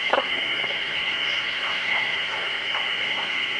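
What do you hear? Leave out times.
Frogs calling at a forest pond.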